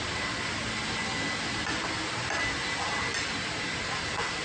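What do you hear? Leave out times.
Knife clicking and scraping against a ceramic plate while cutting a thin egg omelette into strips.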